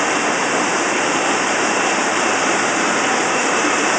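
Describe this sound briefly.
Steady rushing water noise of aquarium filtration and aeration, with a faint high whine running through it.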